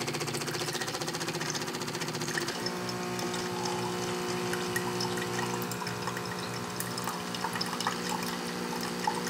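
Bosch Tassimo pod coffee machine's pump humming while it dispenses a thin stream of steamed milk from a latte creamer T-disc, pouring into a cup of espresso. The hum pulses rapidly at first and settles into a steadier tone about two and a half seconds in.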